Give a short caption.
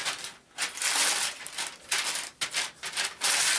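Silicone pastry brush spreading oil over parchment paper on a baking sheet.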